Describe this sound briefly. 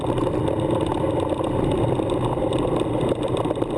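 Suzuki adventure motorcycle's engine running steadily as the bike rides along a gravel track.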